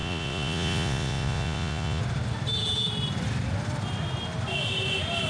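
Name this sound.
vehicle horn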